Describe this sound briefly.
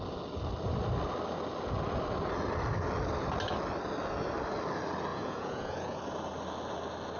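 Steady rushing hiss of gas flowing in a brazing setup.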